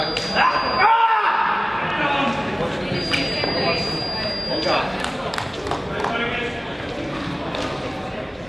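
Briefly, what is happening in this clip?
Indistinct voices and scattered thuds and knocks, echoing in a large sports hall.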